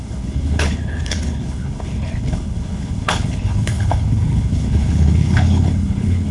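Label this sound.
rumble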